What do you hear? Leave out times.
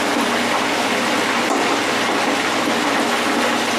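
Hot oil sizzling steadily in a small electric deep fryer as battered seafood fries, with a few short clicks of metal tongs against the fryer basket and plate.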